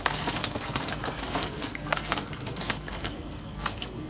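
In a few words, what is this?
clicks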